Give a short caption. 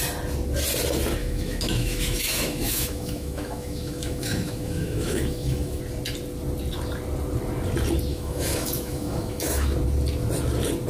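Chopsticks and spoons tapping and clinking against bowls as two people eat fish noodle soup.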